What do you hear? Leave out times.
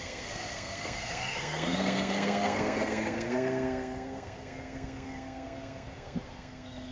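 Electric RC airplane's motor and propeller spooling up for take-off.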